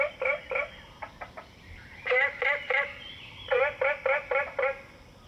蓮華池藥用植物標本園, Nantou County - Frogs chirping
birds and Insects sounds, Ecological pool, Frogs chirping
Zoom H2n MS+XY
Yuchi Township, 華龍巷43號, 26 April, ~07:00